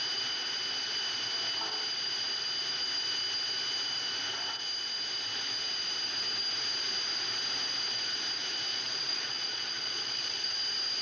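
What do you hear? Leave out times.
Two-seat MiG-21's jet engine running on the ground: a steady rushing noise with a high whine on top.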